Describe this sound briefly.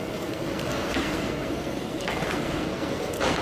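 Food sizzling in a large steaming wok as a metal ladle stirs sticky rice and diced filling, scraping the pan in a few separate strokes.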